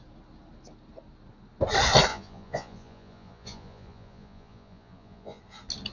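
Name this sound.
throat sound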